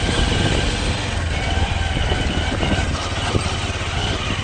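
Honda SP 125's single-cylinder four-stroke engine running steadily as the motorcycle rides slowly over a rough dirt track, with a low rumble of ride noise.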